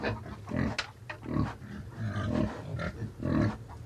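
A pig grunting repeatedly, short low grunts about once a second.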